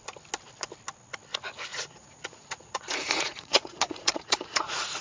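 Close-up chewing and lip-smacking while eating roast chicken by hand: a run of sharp wet clicks, with a brief noisier stretch about three seconds in.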